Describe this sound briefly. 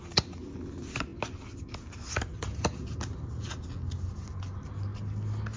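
Pokémon trading cards handled by hand: a stack of booster-pack cards being flipped through and slid one behind another, giving light, irregular card snaps and rustles.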